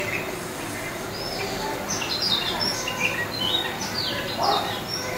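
Birds chirping: a scatter of short, high, mostly falling notes, faint against a quiet background.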